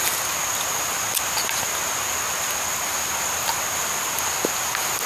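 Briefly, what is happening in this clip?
Footsteps crunching and rustling through dry leaf litter.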